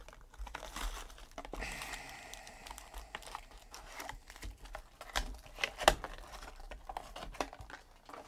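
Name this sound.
card wrapper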